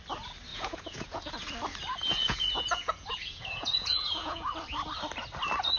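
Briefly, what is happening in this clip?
Chickens clucking in a pen: a few drawn-out calls early on.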